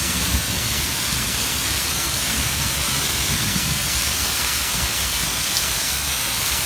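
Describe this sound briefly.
Heavy rain falling steadily.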